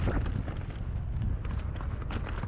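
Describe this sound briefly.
Mountain bike riding fast down a dry, leaf-covered trail: a steady low wind rumble on the bike-mounted camera's microphone.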